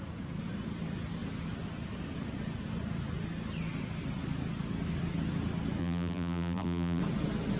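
Steady low rumble and hiss of road traffic, slowly getting louder, with a faint short glide about four seconds in and a single sharp click near the end.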